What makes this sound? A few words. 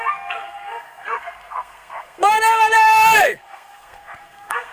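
hunting dog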